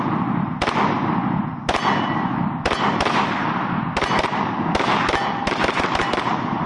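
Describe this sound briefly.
Saiga AK semi-automatic rifle in 7.62x39 firing fast strings of shots, each a sharp crack.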